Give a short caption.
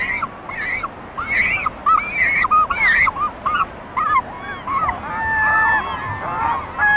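Gulls calling at a seabird colony.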